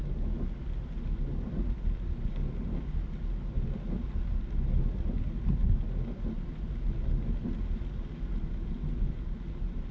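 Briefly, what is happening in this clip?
Heavy rain drumming irregularly on a car's roof and windscreen, heard inside the cabin over the low rumble of tyres on a wet expressway.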